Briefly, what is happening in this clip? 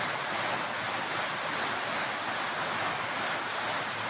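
Heavy rain pouring down in a steady, dense hiss that holds unchanged throughout.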